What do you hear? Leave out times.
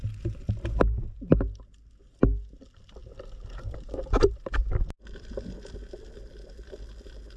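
Underwater water noise heard through a diving camera.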